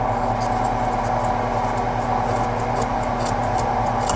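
Scissors snipping through woven exhaust header wrap: a run of faint, crisp little clicks over a steady low hum.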